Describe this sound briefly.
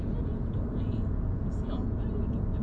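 Steady rumble of road and engine noise heard inside the cabin of a moving car.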